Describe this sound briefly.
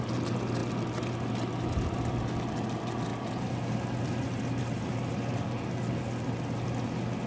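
Thick curry gravy simmering in a pan, a steady bubbling with faint scattered pops over a constant low hum.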